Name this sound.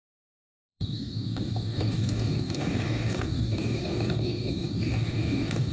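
insects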